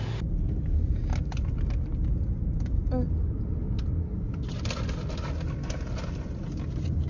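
Car on the move: a steady low rumble of engine and road noise, with a few light clicks and knocks.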